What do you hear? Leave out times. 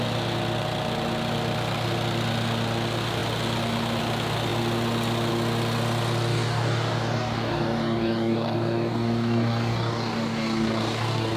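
Lawn mower engine running steadily under load.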